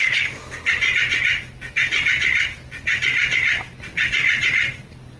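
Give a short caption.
Robotic flopping-fish cat toy going off in five short buzzing, rattling bursts with brief pauses between them, as its motor flaps the tail.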